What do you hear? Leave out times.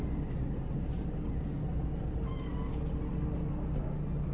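Fishing boat engine running with a steady hum, with scattered knocks and thuds of fish and gear on the deck and a few short gull calls over it.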